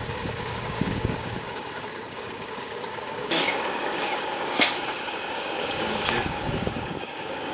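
Propane wok burner running under a tipped carbon-steel wok while its oil burns off, with wind rumbling on the microphone. There are a few sharp knocks, the loudest about four and a half seconds in.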